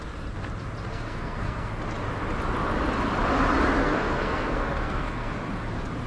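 A car passing on the road alongside: tyre and engine noise swelling to a peak about halfway through and then fading away, over a steady low rumble. A sharp thump near the end.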